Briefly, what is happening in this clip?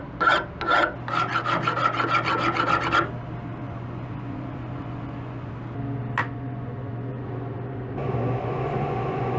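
Hand filing on the steel parts of an old hand-crank valve lapping tool: six slow, separate strokes.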